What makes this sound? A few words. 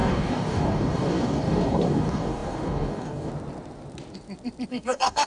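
thunder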